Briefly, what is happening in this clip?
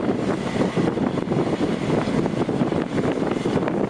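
Wind rushing over the camera microphone on an open ship deck, a continuous buffeting noise that swells and dips in quick gusts.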